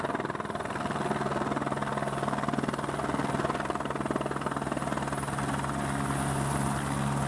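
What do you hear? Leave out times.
Airbus H125 (AS350 B2 Écureuil) single-engine helicopter hovering low, its turbine and rotors running with a steady drone and blade beat.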